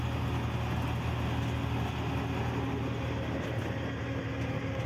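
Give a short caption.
Steady drone of an auto-rickshaw's small engine, heard from inside its open cabin, mixed with road and traffic noise from the vehicles around it.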